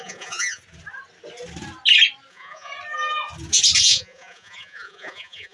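A flock of budgerigars chattering: a busy mix of short warbling chirps and twitters, with two louder, harsh calls about two and four seconds in.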